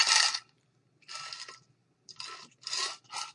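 Ice cubes rattling and clinking inside a stainless steel tumbler of iced coffee as it is shaken: one loud rattle about a second long, then four shorter, quieter rattles.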